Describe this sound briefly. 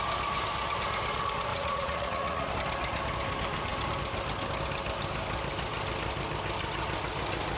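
Vintage farm tractors driving past one after another, their engines running steadily at a low, even pace.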